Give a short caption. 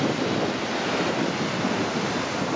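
Heavy surf from a rough sea breaking along a shingle beach, a steady rush of waves, with wind buffeting the microphone.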